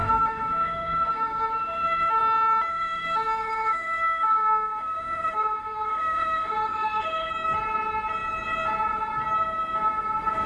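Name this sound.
ambulance siren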